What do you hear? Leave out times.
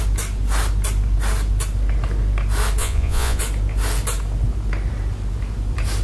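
Plastic trigger spray bottle spritzing water onto hair: quick runs of short hissing sprays, several pumps at a time.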